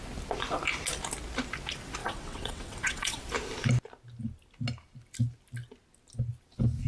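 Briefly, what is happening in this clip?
Close-miked mouth sounds of chewing raw salmon sashimi: irregular wet clicks and smacks.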